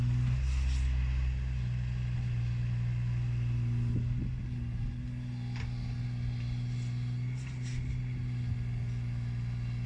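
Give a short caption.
Mini excavator's diesel engine running steadily while it digs, getting louder in stretches as the hydraulics take load, with a few short clanks from the bucket and boom.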